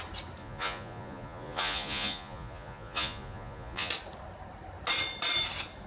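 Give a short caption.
Metal spoon clinking and scraping against a stainless steel plate as paneer cubes are pushed off it into a pan.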